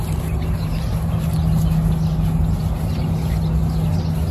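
Outdoor background noise: a low rumble with a steady low hum, and faint bird chirps.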